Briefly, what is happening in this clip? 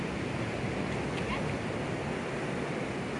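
Steady rush of ocean surf with wind on the microphone.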